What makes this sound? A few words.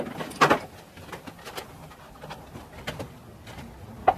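spray gun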